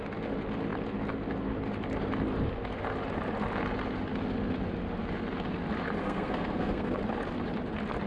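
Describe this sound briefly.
Mountain bike rolling along a rocky dirt singletrack: continuous tyre noise on gravel and stones with several sharp knocks as the bike hits bumps, mixed with wind on the microphone.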